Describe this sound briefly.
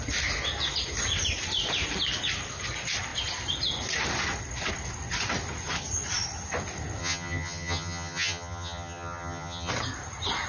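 A steady high-pitched insect drone, crickets or similar, with a few bird chirps and scattered sharp knocks and clicks.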